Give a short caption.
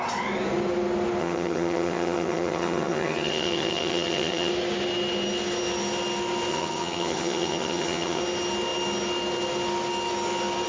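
Table saw and its dust-collection vacuum running.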